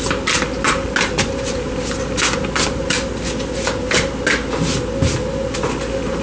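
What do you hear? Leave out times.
A tarot deck being shuffled by hand: an irregular, continuous run of soft card snaps and slaps.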